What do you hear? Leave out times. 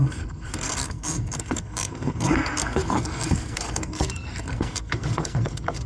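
Plastic electrical connectors on a car door panel's wiring harness being worked loose by hand: a run of irregular sharp clicks and rattles.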